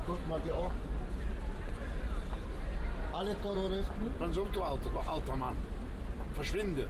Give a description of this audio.
konversationen wartender taxifahrer an kölns touristenmeile dom - zufalls aufnahmen an wechselnden tagen, soundmap nrw: social ambiences/ listen to the people - in & outdoor nearfield recordings